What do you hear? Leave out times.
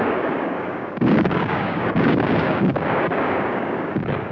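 Artillery fire: a string of heavy booms.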